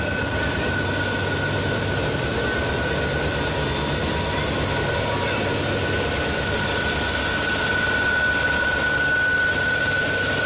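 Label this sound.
diesel locomotive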